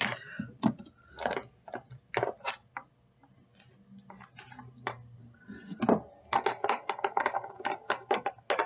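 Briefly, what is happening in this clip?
Small rubber novelty erasers clicking and rattling against a clear plastic latch box as they are handled and packed back in, in irregular clusters of clatter with a brief lull early on.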